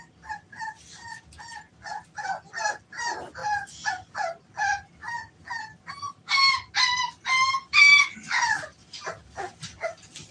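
American bully puppies whining: a steady string of short, high whimpering cries, about three a second, getting louder for a couple of seconds past the middle.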